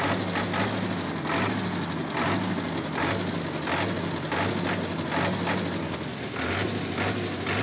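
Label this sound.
tractor engine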